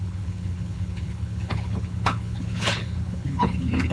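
Steady low hum with a few faint clicks and taps about half a second apart as an office laser printer is handled.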